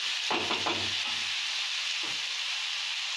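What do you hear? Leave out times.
Chopped onions sizzling steadily in hot oil in a frying pan, being browned to a light golden colour.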